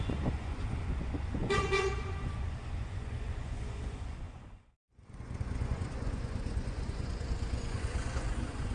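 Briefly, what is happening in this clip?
Road traffic passing close by on a city street, a steady low rumble of engines and tyres.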